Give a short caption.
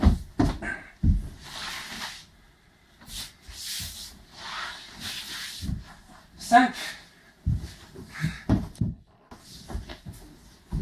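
Repeated dull thuds and cloth rustling as a judoka in a cotton judogi throws his legs over and rolls on a bare wooden floor, with hard breathing between the moves.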